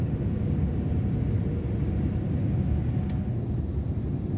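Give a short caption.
Steady cabin noise inside a Boeing 787-8 in flight: a loud low rumble of airflow and its Rolls-Royce engines, with a faint steady hum over it.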